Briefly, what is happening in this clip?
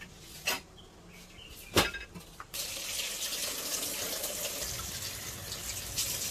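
A cluster of sharp clicks and knocks.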